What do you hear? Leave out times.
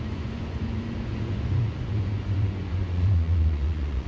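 Street traffic on a wet road: diesel bus engines running with cars passing, over a steady hiss.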